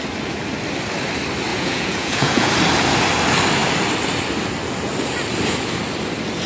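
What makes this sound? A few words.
sea waves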